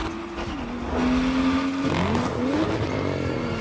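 BMW M2's turbocharged straight-six revving hard through an Akrapovič Evolution Line titanium exhaust. The pitch climbs, drops sharply about two-thirds of a second in as the car shifts up, holds, then swings up and down from about two seconds in.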